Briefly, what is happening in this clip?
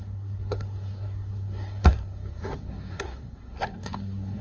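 Microfiber cloth rubbing over a plastic side mirror housing.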